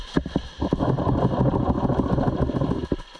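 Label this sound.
airsoft gun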